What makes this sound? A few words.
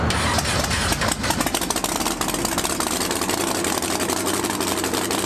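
truck engine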